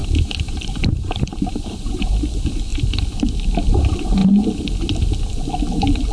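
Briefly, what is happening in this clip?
Underwater sound on a coral reef heard through a camera housing: a low, uneven rumbling and gurgling of moving water, with many scattered sharp clicks.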